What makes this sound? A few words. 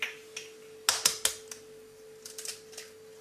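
egg cracking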